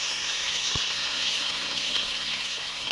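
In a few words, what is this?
deep frying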